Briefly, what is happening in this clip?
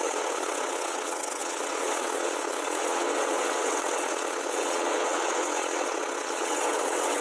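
Tractor engine running.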